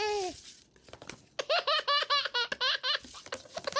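A baby laughing: one high-pitched laugh at the start, a short lull, then a fast run of short bursts of giggling, about six a second, and more laughs near the end.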